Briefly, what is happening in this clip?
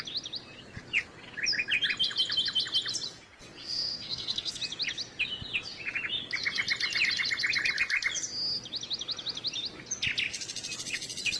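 A songbird singing phrases of fast, rapidly repeated high notes.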